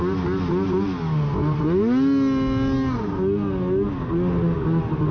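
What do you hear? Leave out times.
Arctic Cat M8 snowmobile's two-stroke twin engine running under way at a mostly steady throttle. Its pitch rises and falls with throttle changes.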